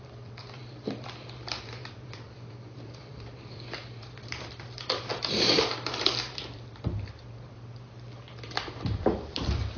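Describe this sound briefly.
A snack's wrapper crinkling as it is handled and peeled back by hand.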